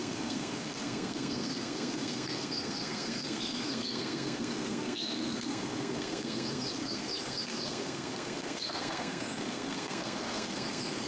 Reinhardswald, Rundweg Nr 6, Schneiders Baum, Zapfen knacken in der Sonne
Reinhardswald, Rundweg Nr 6 von Schneiders Baum, Zapfen knacken in der Sonne, fir cones crackling in the sun
gemeindefreies Gebiet, Germany, 2 October 2011